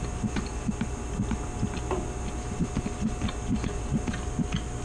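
Someone eating a stir-fry: soft, irregular chewing knocks with a few small sharper clicks, about a dozen over the few seconds.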